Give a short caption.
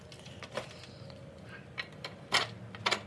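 Irregular light clicks and taps of hard plastic parts being handled and fitted together by hand: a side-mirror camera, its mount and the mirror housing.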